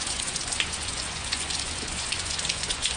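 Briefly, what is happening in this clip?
Steady rain falling on wet pavement and a puddle, a dense, even spray of many small drop impacts.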